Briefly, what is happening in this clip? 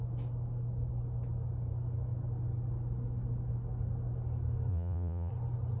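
Steady low hum.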